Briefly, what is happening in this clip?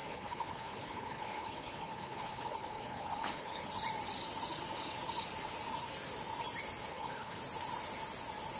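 Steady, high-pitched chorus of forest insects, unbroken throughout, with a lower, rapidly pulsing trill beneath it and a few faint, short calls.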